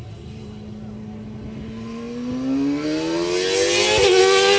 Lillingstone Dayrell with Luffield Abbey, UK - MCN Superbikes Qualifying 1999 ...
MCN Superbikes Qualifying ... Abbey ... Silverstone ... one point stereo mic to minidisk ... warm sunny day ...
19 June 1999, 14:30